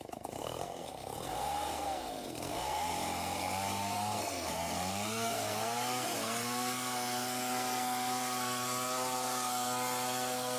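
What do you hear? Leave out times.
Two-stroke chainsaw rip-cutting a log lengthwise into boards, the engine at full revs with its pitch rising and falling rhythmically as the chain bites.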